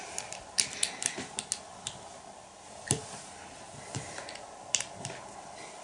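Small plastic Lego pieces clicking as they are handled and pressed together: an irregular run of light clicks, with one sharper snap about two and a half seconds in.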